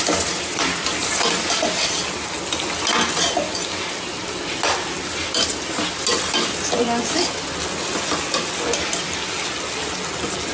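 Chicken curry masala sizzling as it fries in a stainless steel pot and is stirred with a metal slotted spoon, with irregular sharp knocks and scrapes of the spoon against the pot, fewer in the second half. A little water has just gone in so the masala fries without sticking.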